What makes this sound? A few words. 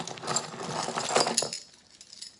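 necklace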